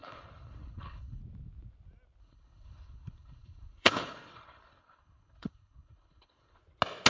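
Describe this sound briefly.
Shotguns firing at driven partridges and pheasants passing over a line of guns: about twenty shots at irregular intervals, some close and loud, others fainter from guns further down the line, a few fired as quick doubles, each ending in a short echo.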